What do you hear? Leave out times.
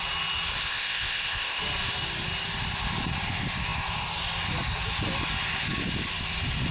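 Twin jet engines of a TAM Airbus A319 running at low taxi power as the airliner rolls along the runway: a steady jet whine with a thin high whistle.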